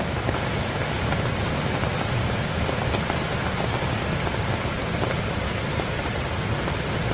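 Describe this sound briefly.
Steady rain falling, with a few scattered sharp ticks of single drops landing close by.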